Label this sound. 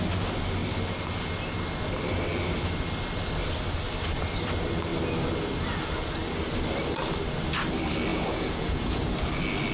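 tennis ball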